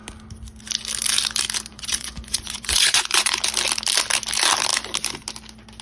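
A foil-lined hockey card pack wrapper torn open and crinkled by hand, the crackling building from about half a second in, loudest around the middle, and dying away near the end.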